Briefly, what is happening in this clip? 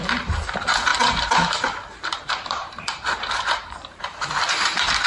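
Cavalier King Charles spaniel puppy eating from a plastic food bowl: irregular crunching and clicking of food and teeth against the bowl.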